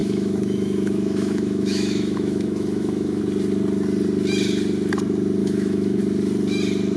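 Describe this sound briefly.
A steady low motor hum at an even level.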